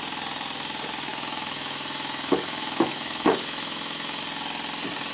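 Stuart Double 10 twin-cylinder model steam engine running fast on compressed air with a steady hiss. A little past halfway, three sharp mallet taps land on the end of the spinning crankshaft, with a fainter fourth later; they are knocking the bent crankshaft straight.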